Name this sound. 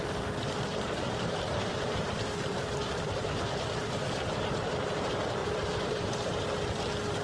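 machinery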